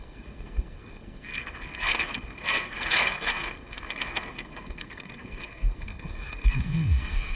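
Paper target being pulled off a plywood target board and rustled, with a short run of crackling paper noise about one and a half to three and a half seconds in, over light wind on the microphone. A thump and a short low vocal sound come near the end.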